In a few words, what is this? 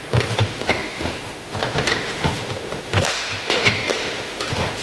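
applause, badminton rally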